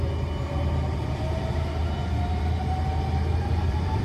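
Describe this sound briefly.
Delta MD-90 cabin sound of the rear-mounted IAE V2500 turbofans over a steady low rumble. The engine whine drops and holds steady.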